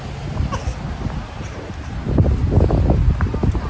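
Handling noise on a phone microphone while it is carried and moved: a low rumble and rubbing, then a knock about halfway through followed by a run of irregular knocks and rustles.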